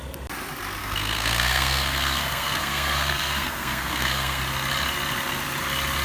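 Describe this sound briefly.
Diesel farm tractor engines running steadily as they tow a loaded trailer.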